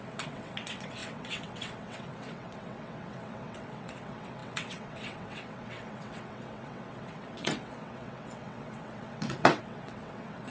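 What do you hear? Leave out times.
Scattered small clicks and taps of a screwdriver working the screws of a laptop hard drive's metal side brackets and the parts being handled.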